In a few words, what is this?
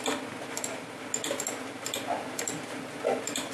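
clicks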